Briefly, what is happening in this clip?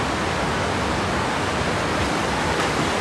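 Steady wash of river water rippling and flowing in the shallows.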